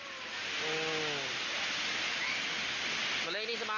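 Steady rush of shallow river water flowing over flat rock. A short voice call sounds about a second in, and speech starts near the end.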